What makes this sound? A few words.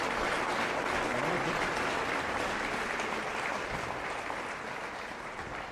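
audience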